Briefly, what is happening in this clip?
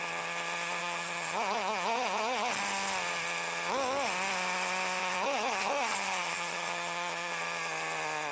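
Traxxas T-Maxx's 3.3 two-stroke nitro glow engine, heard close on board the truck, idling with a steady buzz and blipped in quick throttle bursts.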